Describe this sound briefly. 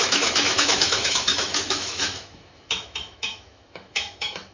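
Wire whisk beating thick pastry cream in a stainless steel saucepan.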